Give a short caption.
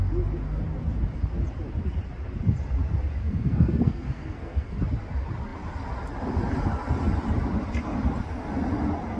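Outdoor street ambience.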